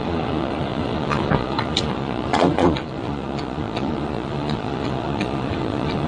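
Metal clicks and clinks of wrenches on a brass flare nut as it is broken loose and turned off a copper refrigerant line on a mini-split, with a short cluster of clanks about two and a half seconds in, over steady background noise. The joint is being taken apart because it is suspected of leaking.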